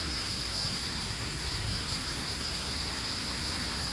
茅埔坑溪生態公園, 桃米巷, Nantou County - Early morning
Early morning, Bird calls, Insects called, The sound of water streams
12 August, ~05:00